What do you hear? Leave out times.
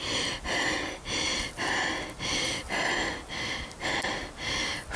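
A woman panting hard.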